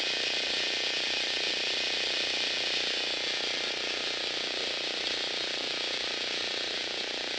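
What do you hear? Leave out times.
Small Lego Technic electric motors whirring steadily as they drive plastic spur-gear reduction trains.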